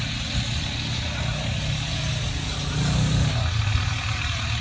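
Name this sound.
tractor engine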